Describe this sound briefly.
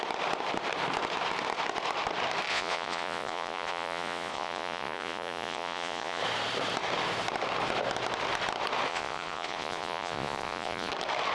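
Fireworks and firecrackers going off continuously: a dense crackle packed with sharp bangs and pops.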